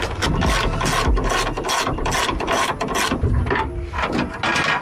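Hand socket ratchet clicking in steady strokes, about three a second, as it turns a hood hinge bolt. The ratcheting stops a little over three seconds in, followed by a few scattered knocks.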